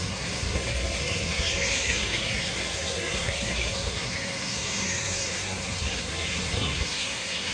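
A songbird singing two quick trilled phrases of short repeated notes, one about one and a half seconds in and one about five and a half seconds in, over a low rumble that drops away near the end.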